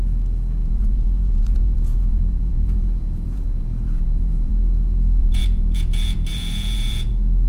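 Steady low rumbling drone with a hum. From about five and a half to seven seconds in, a hiss with a thin high whistle joins it and then stops.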